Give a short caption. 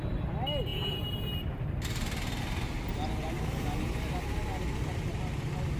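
Busy street ambience: a steady low rumble of passing traffic, with indistinct voices of a crowd standing around.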